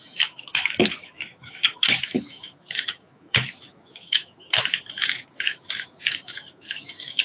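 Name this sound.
brayer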